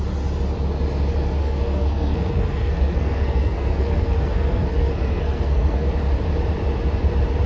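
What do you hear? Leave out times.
Steady low rumble inside a moving city bus, its engine and road noise, with a faint steady hum.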